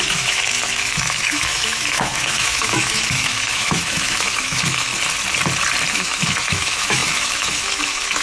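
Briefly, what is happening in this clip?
Oxtail pieces sizzling steadily as they brown in a little oil in a pot. Occasional short knocks and scrapes come from a wooden spatula turning the pieces.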